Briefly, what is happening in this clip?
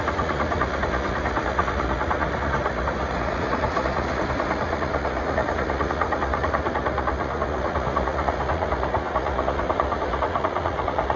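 Caterpillar crawler bulldozer's diesel engine running steadily as the dozer pushes snow, with the clatter of its tracks.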